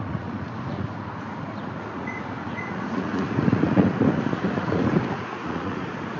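Wind buffeting the microphone over steady road traffic, the gusts strongest about three and a half to four and a half seconds in.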